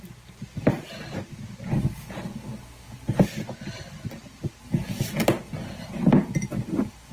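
Hands mixing and kneading flour and water into roti dough in a plastic mixing bowl, with irregular knocks and thumps of the bowl against the countertop. The loudest thump comes about two-thirds of the way through.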